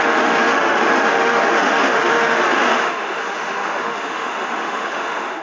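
High-powered countertop blender running loud, blending a thick mixture of almonds, soaked bread and water. It runs at a higher speed for about the first three seconds, then drops to a lower, quieter speed.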